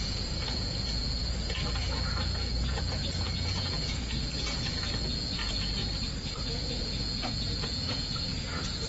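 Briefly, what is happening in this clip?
Insects chirring in a high, steady, unbroken band.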